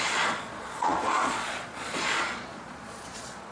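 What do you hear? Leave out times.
Hand plane with a freshly sharpened blade pushed along a wooden board in about four short strokes, each a brief rasping swish of the iron cutting a fine shaving.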